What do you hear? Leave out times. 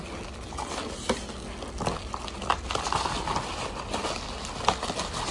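A plastic bag crinkling as hands squeeze and knead the compressed starch chunks inside, which crunch and crackle.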